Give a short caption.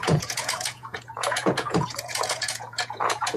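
Water splashing and sloshing in quick, irregular splashes and knocks over a steady low hum.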